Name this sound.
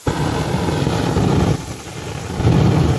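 firework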